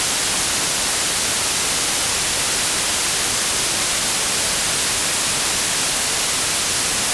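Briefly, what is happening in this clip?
Loud, steady static hiss like white noise on the soundtrack.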